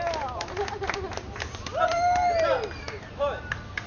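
Bokator martial artists shouting during their routine: a long call that rises and falls about two seconds in, with shorter calls before and after it. Sharp claps and slaps keep sounding through it.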